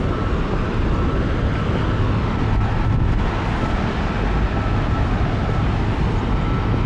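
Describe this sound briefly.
Steady low rumble of wind on the microphone, with a few soft bumps.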